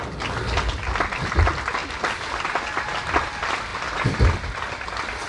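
Audience applauding, a dense patter of hand claps, with two low thuds about one and four seconds in.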